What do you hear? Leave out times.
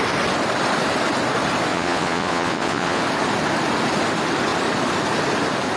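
Fast-flowing floodwater rushing in a steady, dense wash of water noise.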